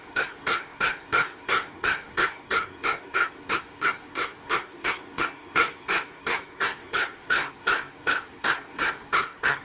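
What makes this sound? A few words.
cockatoo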